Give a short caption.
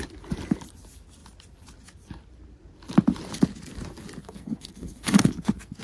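Crinkling of thin plastic wrap as it is handled and pulled off the zipper pulls of a new leather handbag, coming in bursts.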